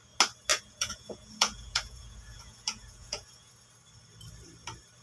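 Metal cutlery clinking against a ceramic plate during a meal. There is a quick run of sharp clinks in the first two seconds, then a few more spaced out.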